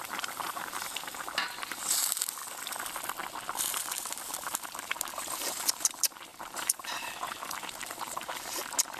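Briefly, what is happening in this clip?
A wooden spatula scrapes and knocks against a steel wok as sauce is spooned over a whole chicken.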